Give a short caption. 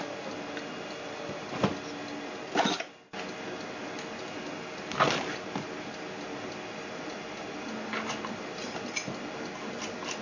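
Sand being packed into a small wooden core box: scattered knocks, taps and gritty scrapes as it is filled and rammed.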